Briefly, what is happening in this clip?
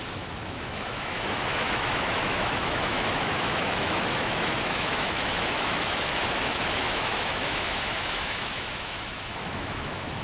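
Ocean surf.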